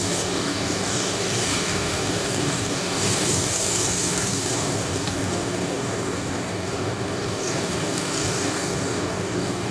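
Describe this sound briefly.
Besan (chickpea-flour) batter sizzling on a hot, oiled nonstick tava.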